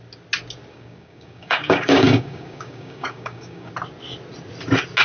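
Clicks and knocks of hard plastic gear being handled: Fatshark FPV goggles taken off and set down on a desk, with the loudest clatter about one and a half seconds in, a few light clicks after it and two knocks near the end.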